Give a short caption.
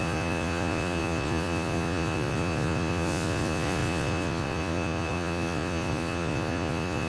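Disposable baby diaper production machine running: a loud, steady industrial din with a low hum and two high, steady whines over it.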